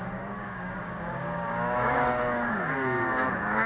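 Snowmobile engine running, its revs climbing about two seconds in and dropping back under a second later, as the sled bogs down stuck in deep powder.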